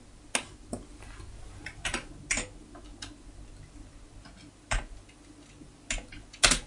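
Typing on an Amiga 1200 keyboard: irregular keystroke clicks, with a louder one about four and a half seconds in and the loudest near the end.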